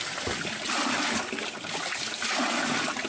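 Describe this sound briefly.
Water running and trickling steadily.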